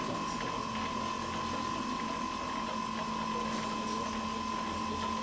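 Lely Astronaut 4 milking robot running, a steady mechanical whine that comes on as the machinery starts and holds at one pitch, with a few faint ticks.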